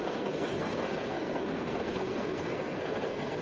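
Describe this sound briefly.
Empty coal hopper cars of a freight train rolling past: a loud, steady rumble and clatter of steel wheels on the rails.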